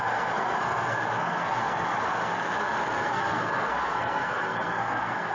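CrossCountry diesel train running past along the platform: a steady low engine hum under a rushing wheel and air noise, easing a little as the last coach goes by.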